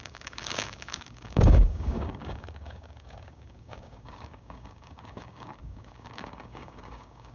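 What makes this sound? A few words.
plastic bag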